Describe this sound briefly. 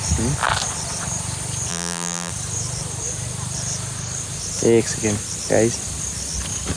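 Insects chirping steadily in a high, evenly pulsing drone, over a faint low hum, with a few brief voices and clicks.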